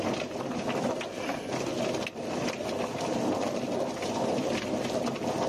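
Rotary-drum poultry plucker running with a wet bird inside: a steady, dense churning noise with scattered knocks as the spinning base plate throws the carcass against the rubber plucking fingers and stainless steel drum wall.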